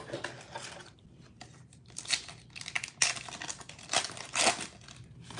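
Foil wrapper of a Panini Prizm basketball card pack being torn open and crinkled by hand, in irregular crackles with louder rips about two, three and nearly four and a half seconds in.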